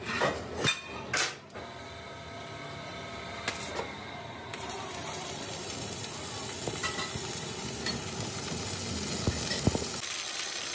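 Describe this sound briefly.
Stick (arc) welding on a steel truck wheel rim.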